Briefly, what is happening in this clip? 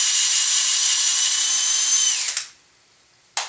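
Cordless drill turning a tap to chase paint-clogged threaded holes in a painted metal motor bracket.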